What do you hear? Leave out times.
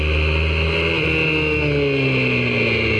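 YCF 125cc single-cylinder four-stroke pit bike engine, heard from on board, revving hard through the gears: pitch climbs repeatedly on the throttle, drops suddenly at shifts and falls away when backing off for corners.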